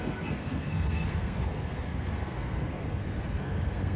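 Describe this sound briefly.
Low rumble of a distant, approaching Metra commuter train, mixed with wind on the microphone.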